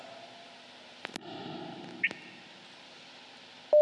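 Sharp clicks and pops over low background noise. Two quick clicks come just after a second in, a short high blip follows about a second later, and a louder cluster of pops comes right at the end.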